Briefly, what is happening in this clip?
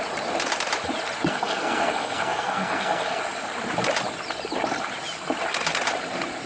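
Water sloshing and splashing as two African elephant bulls wrestle in the water, in uneven swells.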